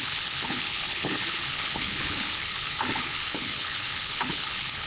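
Chopped onions sizzling in hot oil in a black pan on medium heat, with the spatula scraping against the pan in short, irregular strokes as they are stirred.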